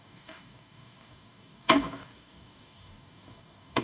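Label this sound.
machete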